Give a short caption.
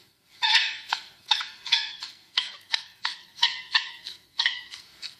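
Handheld spice mill being twisted to grind black pepper: a few scratchy strokes, a single knock.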